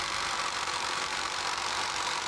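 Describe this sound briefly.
Metabo HPT triple-hammer cordless impact driver on its highest setting, driving an Irwin Speedbor spade bit into a wooden board.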